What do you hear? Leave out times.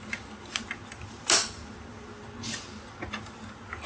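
Irregular clicks and knocks of parts being handled on a Fuji Xerox ApeosPort C4570 printer while its old IBT cleaner assembly is removed. A few louder knocks stand out among the smaller clicks.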